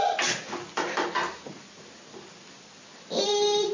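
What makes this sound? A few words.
child voice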